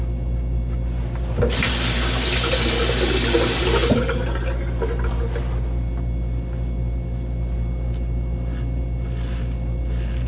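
A bathroom sink tap runs for about two and a half seconds, starting about one and a half seconds in and shutting off abruptly.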